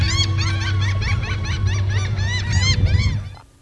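Gulls calling over and over, with many calls overlapping, above a low, steady hum of idling boat engines; both fade out about three and a half seconds in.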